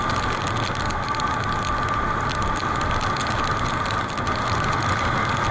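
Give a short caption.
Driving noise from a moving vehicle picked up by its mounted camera: a steady hum and road noise with a constant high tone and fine rattling.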